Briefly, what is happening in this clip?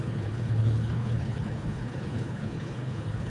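Solaris Urbino 18 articulated city bus driving, heard from inside the bus.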